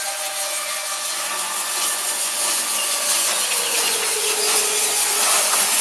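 Steam tank locomotive approaching slowly, a steady hiss of steam growing louder as it nears. Faint thin squealing tones ride over it, one sliding down in pitch about halfway through.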